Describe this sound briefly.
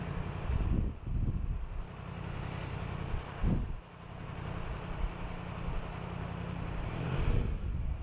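Motorcycle engine running at low speed in city traffic, its pitch rising and falling a few times as it slows and pulls away, with a few brief knocks.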